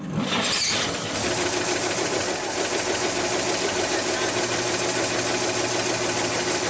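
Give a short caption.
1954 Chevrolet 3100's Thriftmaster 235 inline-six being started: a few clicks and a short burst of cranking.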